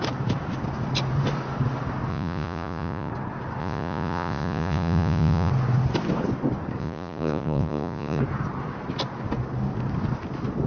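A steady low engine hum, like a vehicle idling, under scattered small clicks and knocks of a screwdriver and hand tools on metal.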